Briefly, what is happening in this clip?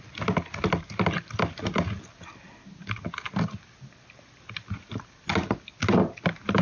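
Freshly activated slime being squeezed and kneaded by hand in a plastic container, giving a run of irregular wet clicks and squelches.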